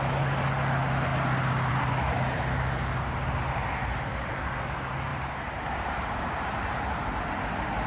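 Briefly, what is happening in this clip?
Steady motorway traffic: tyre noise and engines of lorries and cars passing close by, swelling as each vehicle goes past.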